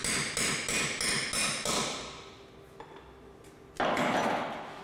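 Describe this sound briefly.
Hammer striking a chisel to bend a Land Rover hub's stake washer over the wheel-bearing adjustment nuts. The metallic blows come in several quick runs with pauses between, each blow ringing briefly.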